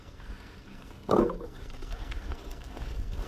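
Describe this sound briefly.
Mountain bike rolling over a loose gravel and dirt trail, tyres crunching and the frame rattling.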